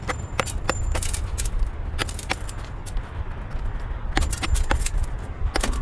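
Slag and lead button from a gold-assay smelt being knocked and handled: a run of sharp, irregular clicks and knocks of hard material, over a low steady rumble.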